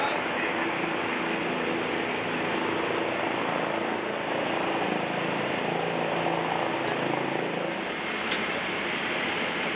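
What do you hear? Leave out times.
Steady roar of highway traffic, with the low, even hum of a heavy-duty tow truck's engine running underneath.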